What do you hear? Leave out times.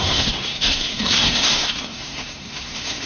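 Dry grass rustling and crackling as a person crouches in it and parts it by hand.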